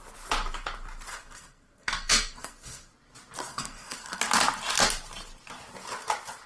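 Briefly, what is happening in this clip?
Trading-card box being opened by hand and its packs lifted out and set down in a plastic tub.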